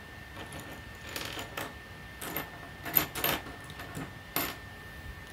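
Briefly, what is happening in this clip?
Small plastic K'nex pieces clicking and tapping as they are handled, snapped together and set down on a wooden tabletop: a few scattered quiet clicks and rustles.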